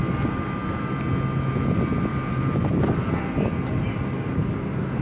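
New Jersey Transit Hudson-Bergen Light Rail car, a Kinki Sharyo light rail vehicle, moving out past the platform: a steady low rumble from its wheels and running gear, with a thin steady electrical whine above it.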